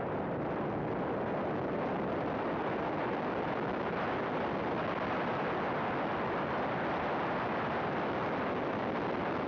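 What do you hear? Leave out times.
Race car at speed on track.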